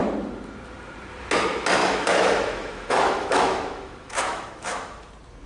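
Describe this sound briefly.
Accordion played percussively.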